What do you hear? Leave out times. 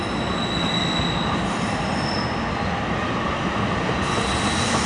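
NJ Transit multilevel coaches rolling out of the station, a steady rumble of wheels on rail with thin, intermittent wheel squeal.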